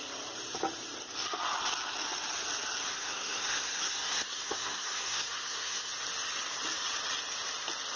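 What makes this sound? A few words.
frying pan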